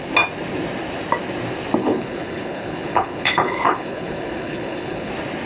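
Ceramic plates and bowls clinking and knocking: scattered single clinks, some with a short ring, and a quick run of several about three and a half seconds in.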